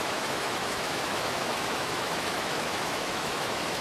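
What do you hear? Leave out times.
Steady rain falling, an even hiss that neither swells nor fades, with no single drops or thunder standing out.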